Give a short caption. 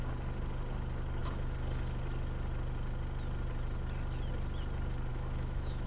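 Vehicle engine running steadily while driving along a dirt road, its low drone shifting a few times as the engine load or speed changes. Faint bird chirps sound over it.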